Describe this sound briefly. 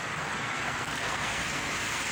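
Steady rushing noise of sea surf and wind at the shoreline.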